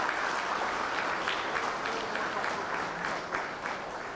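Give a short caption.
Audience applauding.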